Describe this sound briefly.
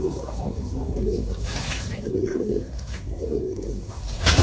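Domestic pigeons cooing over and over in low, rolling coos.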